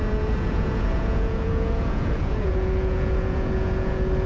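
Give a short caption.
2018 Chevrolet Camaro ZL1 1LE's supercharged 6.2-litre V8, heard from inside the cabin on track. The engine note falls in steps as the car brakes and downshifts from high speed.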